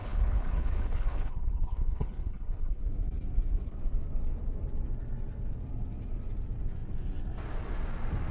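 A loud, steady low rumble, its upper hiss dropping away for most of the middle and returning near the end. A woman's voice begins just before the end.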